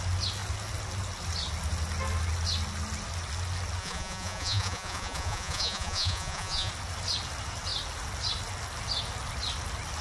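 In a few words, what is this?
animal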